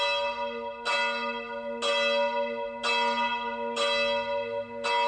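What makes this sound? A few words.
church bell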